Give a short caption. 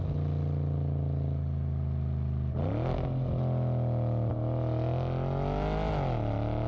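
Tuned Audi S6's twin-turbo V8 with a Milltek full exhaust, heard at the tailpipes while driving: a steady deep exhaust note whose revs swell and fall a few times.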